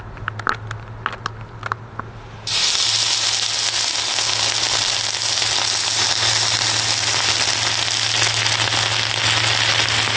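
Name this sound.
sizzling meat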